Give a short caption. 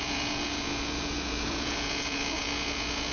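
Steady electrical hum with hiss, holding a few constant tones throughout, and a few faint clicks.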